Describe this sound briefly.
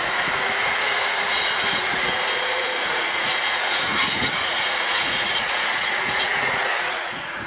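DeWalt angle grinder cutting through a concrete block: a loud, steady grinding with the motor's pitch sagging under load as the disc bites and recovering.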